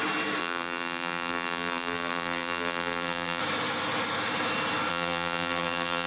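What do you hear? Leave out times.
Caterpillar marine diesel engine of a Trojan 44 Express cruiser running steadily, a loud even drone with a thin high whine over it. It is heard through the open engine room hatch.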